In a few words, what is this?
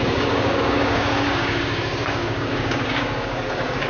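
engine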